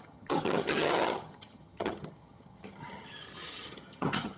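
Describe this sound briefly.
A plastic air filter housing being handled and fitted back into a car's engine bay: scattered knocks, clicks and rattles of plastic parts.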